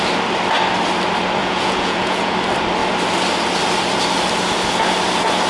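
Steady hum of a kitchen ventilation fan, with a few light knocks: one about half a second in and two close together near the end.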